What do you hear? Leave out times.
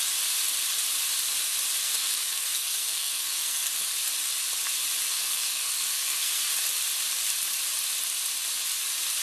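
Thinly sliced pork scraps sizzling in a dry, unoiled non-stick frying pan.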